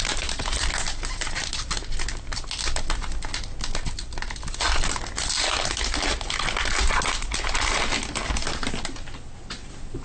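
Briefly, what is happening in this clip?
Crinkling and tearing of a Topps Gypsy Queen trading-card pack wrapper being opened by hand, with cards handled in between.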